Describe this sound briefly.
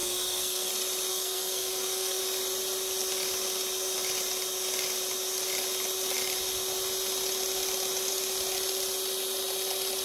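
Electric hand mixer running at top speed, its beaters whipping instant coffee, sugar and cold water into dalgona foam.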